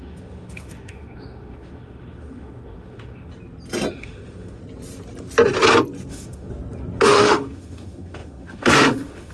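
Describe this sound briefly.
Wooden paddle worked in the water beside a small skiff, each stroke a short loud splash.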